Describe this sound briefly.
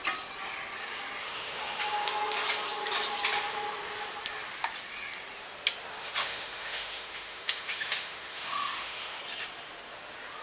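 A pot of fish curry cooking over a wood-fired clay stove: scattered sharp clicks and clinks over a steady hiss, with a metal ladle in the aluminium pot.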